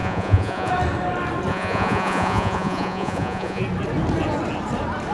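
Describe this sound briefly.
Indistinct chatter of players and spectators echoing in a large indoor sports hall, with occasional thuds of volleyballs being hit or bouncing on the courts.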